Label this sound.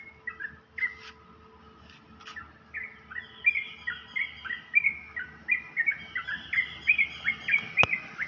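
bulbul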